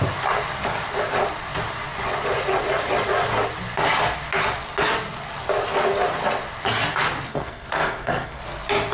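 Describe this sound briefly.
Stainless steel spoon stirring thick tomato sauce in a pan, scraping and knocking against the pan in a run of irregular strokes.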